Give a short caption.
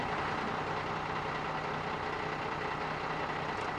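Diesel truck engine idling steadily.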